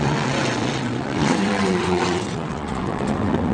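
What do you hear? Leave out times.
Several pickup trucks' engines racing around a short oval track, many engines at once, their pitch rising and falling as the trucks accelerate and lap.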